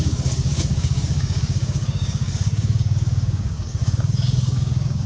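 Steady low rumble of an engine running, with a few faint high chirps over it.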